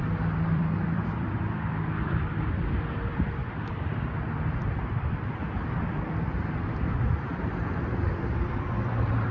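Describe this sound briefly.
Road traffic running past.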